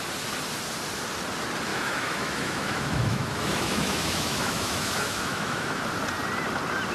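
Rough sea surf and wind: a steady rushing noise that builds slightly in loudness.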